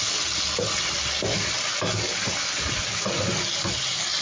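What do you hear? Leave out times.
Potato slices sizzling in hot oil in a non-stick wok, with a wooden spatula scraping and knocking against the pan as they are stirred.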